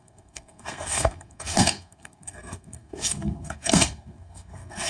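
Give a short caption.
Pokémon trading cards being flipped through by hand, each card slid from the front of the stack to the back with a sharp snap.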